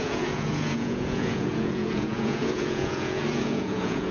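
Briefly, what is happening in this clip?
A pack of off-road race trucks racing on a dirt track, several engines revving at once, their pitches rising and falling over a loud, continuous drone.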